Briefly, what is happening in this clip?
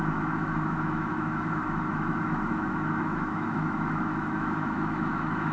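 Steady driving noise of a car at highway speed, heard from inside the cabin.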